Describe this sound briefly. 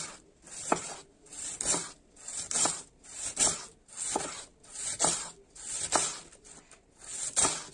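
A large kitchen knife thinly shredding a head of white cabbage on a wooden cutting board.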